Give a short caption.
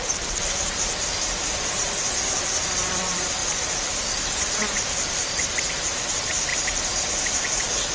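A steady chorus of crickets chirping, high-pitched with a fast, even pulse.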